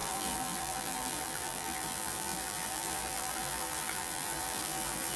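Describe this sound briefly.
Kitchen tap running a steady stream into a stainless steel sink, the water draining freely rather than pooling because the clog has cleared.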